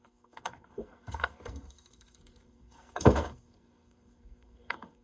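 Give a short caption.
Scattered clicks, taps and knocks of plastic and metal chainsaw parts being handled and fitted by hand.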